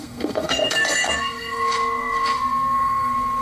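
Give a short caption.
Loose steel parts of a TH350 automatic transmission clinking together several times.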